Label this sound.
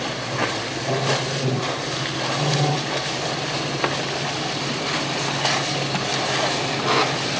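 outboard engine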